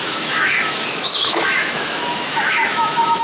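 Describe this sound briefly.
Several forest birds calling: many short chirps, quick downward whistles and trills, with a few sharp snaps, over a steady high insect drone.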